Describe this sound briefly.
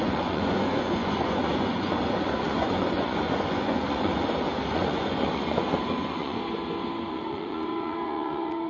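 Loaded BTPN oil tank wagons of a long freight train running past close by: a continuous heavy rumble and clatter of wheels on the rails.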